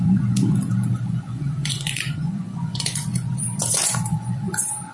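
Cutting pliers snipping and stripping the insulation of a thin wire: a series of short sharp clicks and snips, with the loudest clack about four seconds in. A low hum sits underneath and fades near the end.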